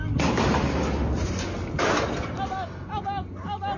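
Loud clanging and clattering of a steel rodeo bucking chute as a bull bursts out of it, with two heavy crashes about a second and a half apart. Short high-pitched calls follow in the last second and a half.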